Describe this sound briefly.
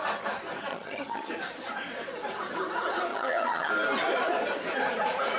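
Comedy club audience laughing after a punchline.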